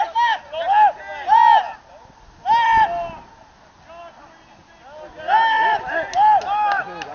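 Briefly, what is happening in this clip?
Rugby players shouting calls across an open pitch during play, in short loud bursts.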